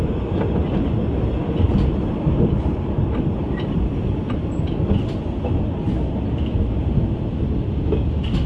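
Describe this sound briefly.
Narrow-gauge (2 ft) passenger train running slowly along the track, heard from inside an open carriage: a steady rumble of wheels on rail with scattered, irregular clicks and knocks.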